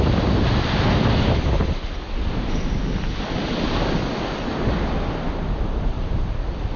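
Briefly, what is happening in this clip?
Small surf breaking and washing up a pebbly beach, swelling and easing with each wave, with a stiff onshore wind buffeting the microphone in a low rumble.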